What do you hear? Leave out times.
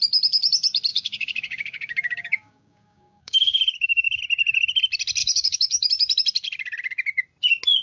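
Cucak ijo (green leafbird) singing loudly: long, rapid, high-pitched phrases of fast chattering notes around a held whistled note.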